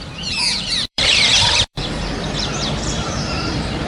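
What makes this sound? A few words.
bird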